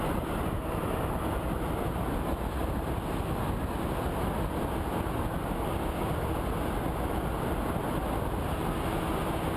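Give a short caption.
Wind rushing over an onboard action camera on a Multiplex Easy Star RC foam plane in flight, with the steady hum of its electric pusher motor and propeller underneath.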